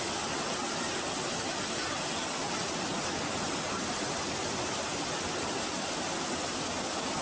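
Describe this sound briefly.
Waterfall pouring into a pool, a steady rushing noise.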